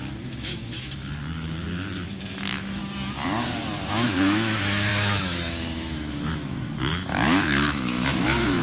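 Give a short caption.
Four-stroke 450 motocross bike, a 2019 Honda CRF450R fitted with a Yoshimura RS-9 titanium exhaust, revving hard and backing off again and again as it accelerates and shifts around the track, the pitch rising and falling repeatedly.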